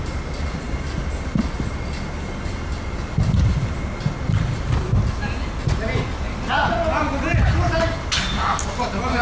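Dull low thuds from play on artificial turf, mostly footfalls and ball contact, spread through the middle of the stretch and loudest about seven and a half seconds in. Players shout to each other in the last few seconds, over a low steady hum from the hall.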